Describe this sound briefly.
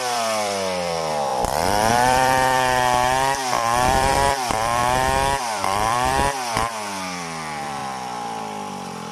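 Stihl 070 two-stroke chainsaw freehand-milling a log into boards.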